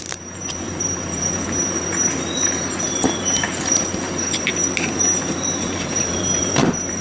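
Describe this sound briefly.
Small metal tool accessories clicking and tapping as they are handled.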